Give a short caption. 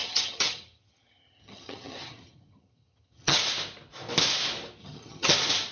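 Metal knocks and scrapes as a Warn winch bolted into its steel receiver mounting bracket is handled and turned over on a metal workbench.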